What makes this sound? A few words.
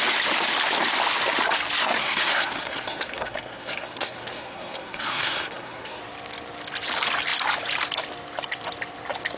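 water splashing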